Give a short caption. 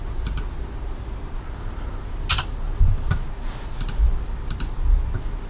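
Computer keyboard keys and mouse clicks.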